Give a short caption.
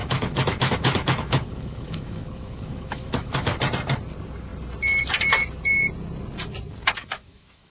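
Lada Kalina steering wheel turned back and forth, with repeated knocks and clicks from the electric power steering column: the sign of the steering fault.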